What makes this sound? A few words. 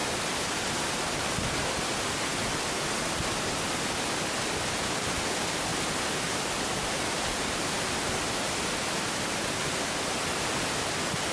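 wind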